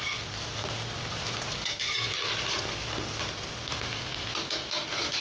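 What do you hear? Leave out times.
Tofu blocks frying in hot cooking oil in a wok with a steady sizzle. A spatula scrapes and clinks against the wok several times as the fried blocks are turned and lifted out.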